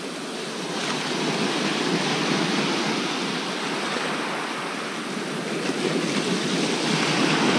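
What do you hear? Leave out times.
Sea surf breaking on the beach.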